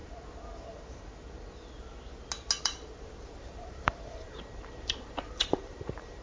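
A handful of short, light clicks and clinks of a metal spoon as the yam dressing is tasted, scattered through the second half over a faint steady low hum.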